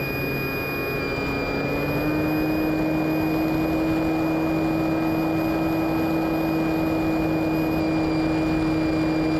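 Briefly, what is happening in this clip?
Electric motor and propeller of an FPV Raptor model plane running with a steady whine, heard from the onboard camera over a rush of wind.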